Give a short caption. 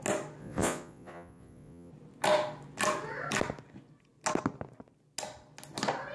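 Gray glossy slime squeezed and kneaded by hand, giving a string of sharp wet pops and short squelches with quiet gaps between.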